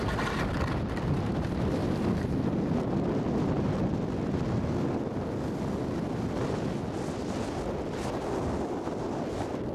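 Wind buffeting the microphone of a camera moving down a ski run, a loud, steady rush, mixed with the scrape of edges on hard-packed snow.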